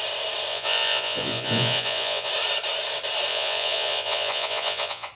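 Homemade spirit box, a hacked FM radio scanning upward through the FM band, putting out steady radio static. A short low snatch of sound comes about one and a half seconds in, and a run of clicks near the end.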